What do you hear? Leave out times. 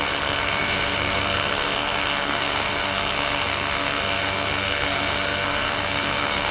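Paramotor engine and propeller running steadily in flight, an even drone that holds at one pitch throughout.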